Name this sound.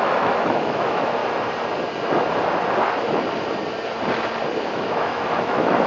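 RC plane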